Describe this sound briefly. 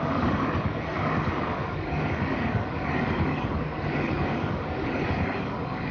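Red Meitetsu electric train passing at speed over a level crossing.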